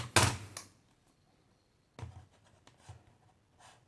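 Handling noise from a tablet and its plastic-and-metal keyboard dock being turned around and set together on a table: a short rush of scraping noise about half a second in, then a few faint knocks and bumps in the second half.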